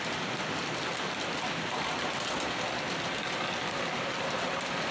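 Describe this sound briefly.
HO scale model freight trains rolling on the layout's track: a steady rolling hiss from many wheels.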